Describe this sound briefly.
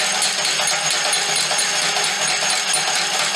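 Homemade Hardy Hammer striking a hot railroad spike over and over to draw it out, played sped up so the metal-on-metal blows run together into a fast, continuous rattle.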